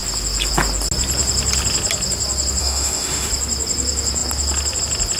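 Crickets chirping steadily in a fast, pulsing, high-pitched trill. A few light clicks of a metal spoon against a porcelain soup bowl come through, the sharpest about two seconds in.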